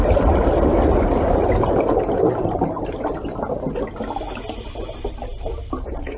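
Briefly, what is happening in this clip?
Continuous rushing, trickling water, most of it low and churning.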